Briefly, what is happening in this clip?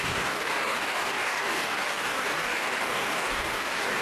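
Large concert-hall audience applauding steadily.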